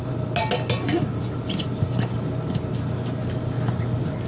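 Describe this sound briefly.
Metal lid clinking and scraping against the rim of a stainless-steel vacuum insulated soup jar as it is set on and screwed shut.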